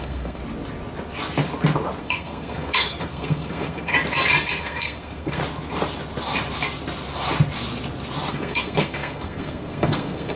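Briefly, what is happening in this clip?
Handling of a life raft's CO2 inflation cylinder and its webbing straps and buckles: scattered metallic clinks and knocks with rustling fabric.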